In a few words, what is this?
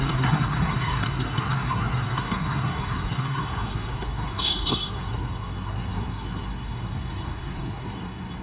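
miniature locomotive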